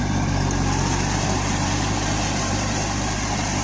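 Kubota Neostar B2441 mini tractor's three-cylinder diesel engine running steadily under load while it drives a rotary tiller through a flooded paddy.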